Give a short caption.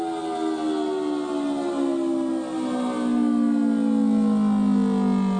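Federal Sign & Signal Thunderbolt 1000T rotating-horn siren sounding its Attack signal, its pitch winding steadily down through one fall of the wail.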